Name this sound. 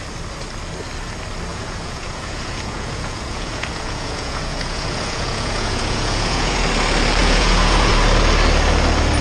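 passing vehicle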